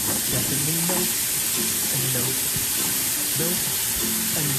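Blended cauliflower going into a hot pan of garlic fried in butter and olive oil, sizzling steadily as a silicone spatula scrapes it off the plate and stirs it.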